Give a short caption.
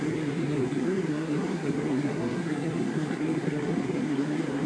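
Cabin noise of an Airbus airliner in flight, heard from a window seat: the steady, unchanging drone of the jet engines and airflow, deepest and strongest in the low range, with a faint steady high tone above it.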